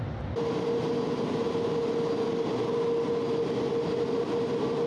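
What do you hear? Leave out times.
Gas-turbine trainset's turbine running while the train stands at the platform, a steady whine over a rushing noise with no change in pitch.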